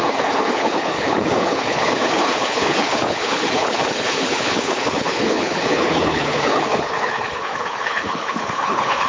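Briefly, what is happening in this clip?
WAP-4 electric locomotive's horn sounding one long blast.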